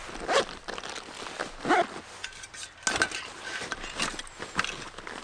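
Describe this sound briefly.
A nylon tactical backpack being handled and packed: fabric rustling, with many short, sharp clicks and knocks.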